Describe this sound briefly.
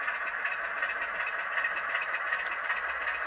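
N gauge Class 25 model locomotive's DCC sound decoder (ESU LokSound V5) playing a diesel engine recording through a tiny sugar-cube speaker: a thin, rattling engine note with little bass as the model runs slowly.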